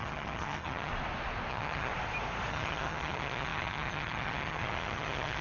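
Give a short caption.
Steady jet noise from an Airbus A330-300's two Rolls-Royce Trent 700 turbofans at climb thrust just after takeoff, a broad, even rumble with no change in level.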